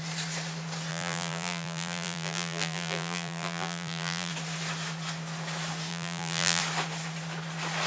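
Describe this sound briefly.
Someone moving about a small room handling things.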